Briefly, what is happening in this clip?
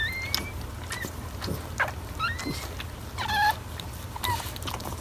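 Newborn puppies squeaking and whining: faint, short, high-pitched cries scattered throughout.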